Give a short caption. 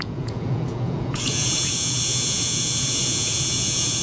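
Small ultrasonic cleaning bath running with water pumped through tubing and trickling into a glass beaker: a steady watery hiss with a high-pitched whine over a low pump hum.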